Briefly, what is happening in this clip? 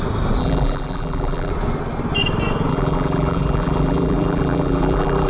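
KTM RC 200's single-cylinder engine running as the bike rides slowly through town traffic.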